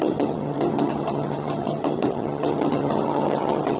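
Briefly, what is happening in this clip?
Yufuin no Mori limited express diesel train passing close by, its wheels clicking over rail joints in pairs (clickety-clack) over a steady rumble from the cars.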